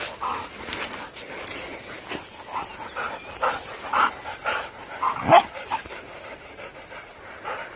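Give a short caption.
Dogs panting in short, quick breaths.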